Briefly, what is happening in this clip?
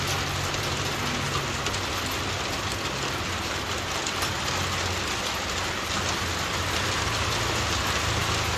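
Steady rain pattering on a surface, an even hiss.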